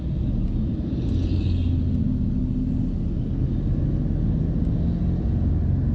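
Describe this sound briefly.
Low, steady rumble of a car's engine and tyres heard from inside the cabin in slow traffic.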